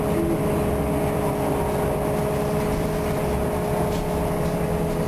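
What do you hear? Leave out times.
Solaris hybrid city bus heard from inside the passenger cabin while driving: a steady drivetrain hum with a couple of whining tones over low road rumble.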